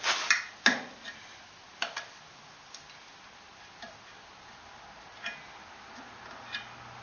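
Irregular clicks and light knocks as a hand presses on and turns a bandsaw wheel, seating a newly fitted polymer tire. The two loudest come about half a second in, with fainter single clicks scattered after.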